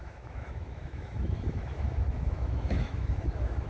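Wind buffeting the microphone: an irregular low rumble that rises and falls in gusts, with a single short click about three seconds in.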